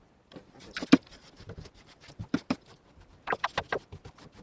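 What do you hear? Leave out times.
Irregular clicks, knocks and rustling of objects being handled and moved about in a truck cab.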